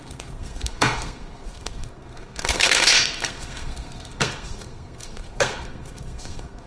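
A tarot deck being shuffled by hand: short papery card rustles and snaps about every second or so, with a longer shuffle about two and a half seconds in.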